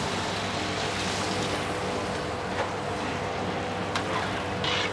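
Steady roar of a gas wok burner under a large steel wok. Water is poured into the simmering sauce at the start, and a steel ladle clicks against the wok a few times while stirring.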